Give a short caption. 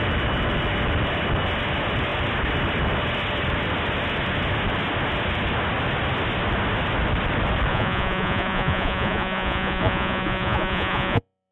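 Loud rush of wind over a small keychain camera's microphone on the wing of an RC jet in flight, with a faint steady whine from its 64 mm electric ducted fan.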